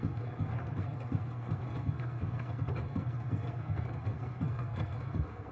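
Enxuta Master 3 front-loading washing machine washing: its motor hums steadily while the wet load turns in the drum, with a regular thump about three times a second. The motor stops near the end as the drum comes to rest.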